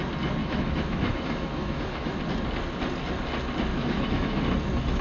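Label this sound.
track loader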